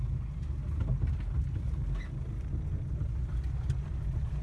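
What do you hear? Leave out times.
Off-road vehicle's engine running with a steady low rumble, heard from inside the cab while crawling through brush, with scattered faint clicks and knocks.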